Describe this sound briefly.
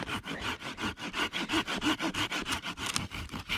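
Hand saw cutting through a dry branch in two long runs of quick, even strokes with a pause between, the blade ringing on each stroke.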